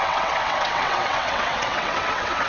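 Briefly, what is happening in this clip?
A large crowd cheering and applauding steadily, with shouts and whoops over the clapping.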